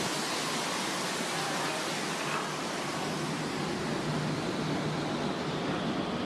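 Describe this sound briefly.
KRL KfW i9000 electric multiple unit pulling into the platform and braking to a stop.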